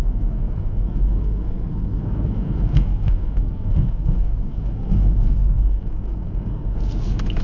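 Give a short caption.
Steady low rumble of a BMW's engine and tyres, heard from inside the cabin while driving.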